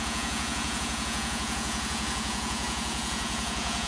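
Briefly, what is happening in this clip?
Vertical band sawmill running steadily, its blade cutting through a hard teak log.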